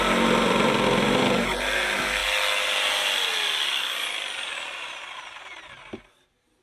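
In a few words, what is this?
jigsaw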